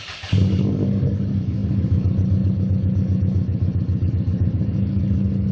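Subaru Impreza's flat-four engine being started: a brief starter whirr, then the engine catches about half a second in and settles into a loud, steady, pulsing idle rumble from the exhaust. Recorded on a camera's built-in microphone.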